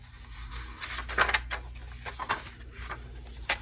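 Paper pages of a handmade junk journal being turned and handled, giving a few soft rustles and scrapes, the loudest about one and a half seconds in.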